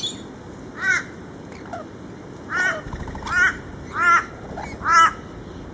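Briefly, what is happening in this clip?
A flock of rainbow lorikeets calling: short, screechy chattering notes, often in quick runs of two to four.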